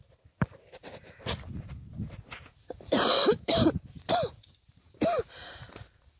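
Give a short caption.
A person coughing.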